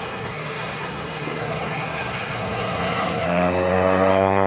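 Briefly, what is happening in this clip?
Cessna Caravan single-engine turboprop at takeoff power.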